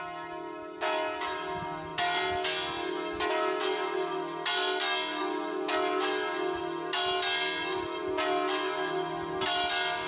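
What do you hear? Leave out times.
Swinging church bells.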